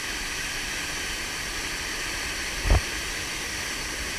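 Steady rushing hiss of a waterfall pouring into a pool, with one brief low thump about three seconds in.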